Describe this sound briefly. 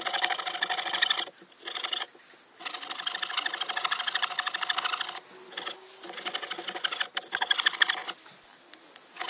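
Victorinox pocket-knife saw blade cutting through a hard larch board with fast back-and-forth strokes: a steady rasping that stops briefly several times.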